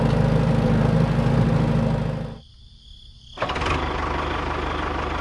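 Small electric motors and plastic gearing of a handmade miniature toy tractor whirring steadily with a low hum, dropping out for about a second about two and a half seconds in and then running again.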